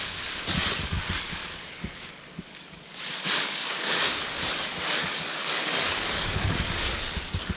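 Nylon paraglider wing and its lines gathered up by hand: repeated rustles and swishes of the fabric, with wind buffeting the microphone.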